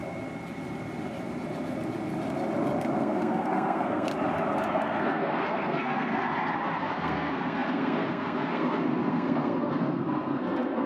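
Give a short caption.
A steady mechanical hum with a thin high whine.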